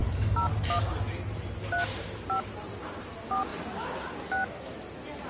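Smartphone keypad dialing tones: about six short two-tone beeps at uneven intervals as a phone number is tapped in.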